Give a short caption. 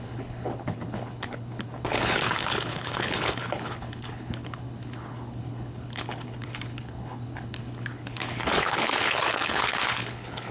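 Plastic snack wrappers crinkling and being torn open in two bursts.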